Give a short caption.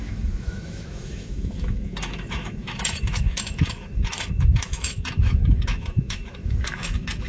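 Metal clicking, clinking and rattling as a bolt and wing nut are handled and fitted through the holes of a steel hammock-stand tube.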